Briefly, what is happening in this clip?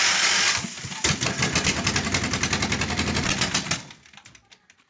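Engine of a machine-driven firewood splitter running steadily.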